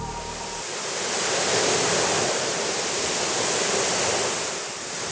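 Sea waves washing on the shore: a soft, even rush of surf that swells and eases, dipping briefly near the end.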